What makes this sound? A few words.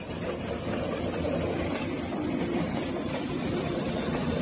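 diesel locomotive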